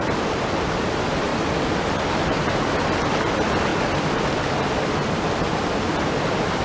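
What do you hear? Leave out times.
Rapids and a small waterfall on a rainforest stream, a steady rush of water running high and brown after rain.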